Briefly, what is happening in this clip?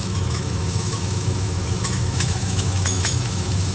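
Sliced vegetables sizzling on a hot teppanyaki steel griddle, with metal spatulas clicking and scraping on the plate.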